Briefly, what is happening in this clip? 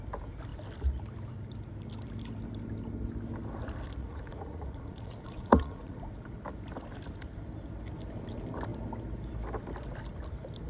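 Kayak paddling: the paddle blades dipping and splashing in the water stroke after stroke, over a steady low rumble of wind on the microphone. A few sharp knocks stand out.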